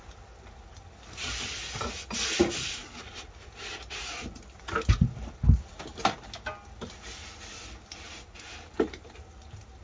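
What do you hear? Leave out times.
Hands working on the battery wiring of a wooden-decked miniature electric locomotive: scattered knocks and rustling.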